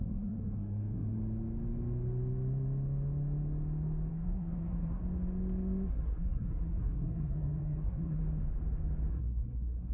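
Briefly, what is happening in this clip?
Honda Civic Si's turbocharged 1.5-litre four-cylinder, running a 27Won W2 turbo, pulling hard on track, heard from inside the cabin. The engine note climbs slowly and falls away several times.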